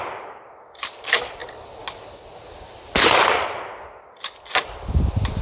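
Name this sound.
shotgun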